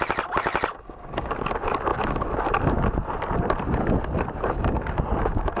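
Airsoft M4 rifle firing a full-auto burst of rapid, evenly spaced shots that stops about half a second in, followed by rustling brush and irregular clatter as the shooter moves through vegetation.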